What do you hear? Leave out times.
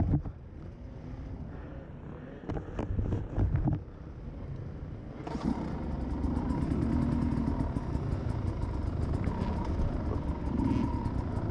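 Many enduro dirt bikes running and revving together.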